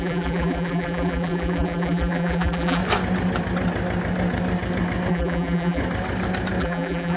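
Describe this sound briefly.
Homemade forestry tractor's diesel engine running steadily, powering a hydraulic log-loading crane. Several short knocks and clunks of logs and the grapple landing on the trailer's load stand out.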